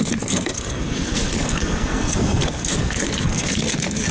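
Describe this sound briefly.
Wind rumbling on the microphone, with scattered knocks, clicks and rustles from handling a fish and tackle on a plastic kayak deck.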